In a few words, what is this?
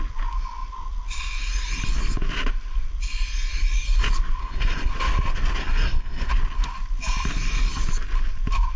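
spray paint can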